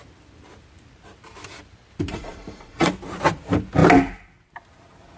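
Lower glove box being swung back up into the dashboard: a short run of plastic scrapes and knocks over about two seconds, the loudest as it pushes home about three and a half seconds in.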